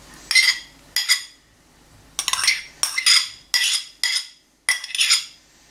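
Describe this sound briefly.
Metal spoon scraping and clinking against a ceramic bowl as fried onion and carrot are scraped out of it: about a dozen short, irregular scrapes and clinks.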